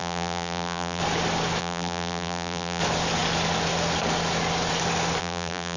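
Diced pork and onion sizzling steadily in a frying pan, over a steady low hum. Later on a wooden spoon stirs the pan, giving a few light knocks against it.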